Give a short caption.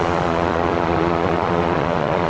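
Two-car KiHa 40 diesel railcar set pulling away, its diesel engine running under power, over a steady rushing noise.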